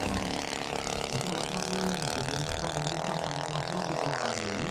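Two-cylinder four-stroke petrol engine (Valach Motors VM 120 B2-4T) of a giant-scale RC Zlin XII model airplane running steadily in flight, turning its propeller, getting a little quieter near the end.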